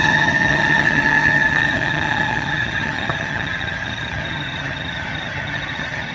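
Double-deck electric train running past and drawing away, its motors' steady whine fading over the first few seconds over a low rumble.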